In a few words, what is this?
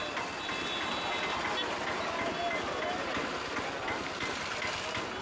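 street crowd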